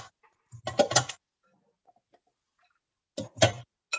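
Kitchen clatter: about four short knocks and clatters a second or so apart, as cooked buttered corn is handled and moved into a food processor.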